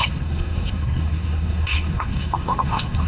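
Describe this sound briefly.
Insects, likely crickets, chirping in short repeated bursts over a steady low rumble.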